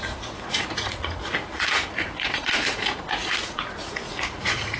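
A sheet of paper being folded and creased by hand, pressed flat against a book: a quiet, irregular scatter of short crisp rustles and crinkles.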